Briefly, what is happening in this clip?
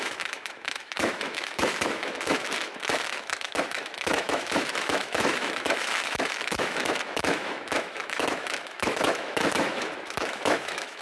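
Aerial fireworks going off in quick, irregular succession: launch thuds and bursting bangs with crackle, one after another with no break.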